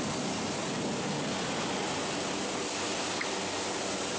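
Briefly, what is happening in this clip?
Gas-fired grain roaster running: a loud, steady mechanical rush and rumble from the machine.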